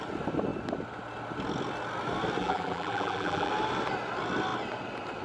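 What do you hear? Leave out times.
Diesel engines of a Kubota M6040SU tractor and a Kubota DC70 combine harvester running hard under load while pushing through deep mud, the engine note shifting as the throttle is worked, with an intermittent high beeping.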